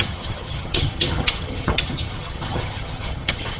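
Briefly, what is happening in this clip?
Chalk writing on a blackboard: an irregular run of sharp taps and short scratching strokes.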